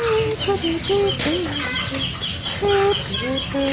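Chickens in the yard: chicks peeping in short falling chirps, about three a second, under scattered lower clucking notes.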